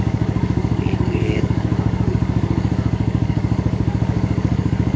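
Yamaha Mio Soulty scooter's single-cylinder four-stroke engine idling steadily with an even beat, held at a raised idle by the carburetor's idle-speed (minor) screw while the air-fuel mixture screw is tuned for the highest rpm.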